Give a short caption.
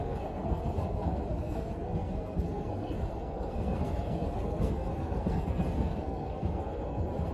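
Inside a Hawker Siddeley-built MBTA Orange Line 01200-series subway car running at speed: a steady, loud low rumble from the wheels and running gear.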